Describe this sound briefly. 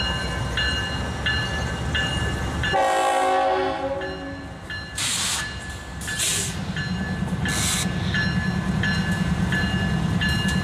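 Union Pacific diesel locomotive sounding its multi-chime air horn.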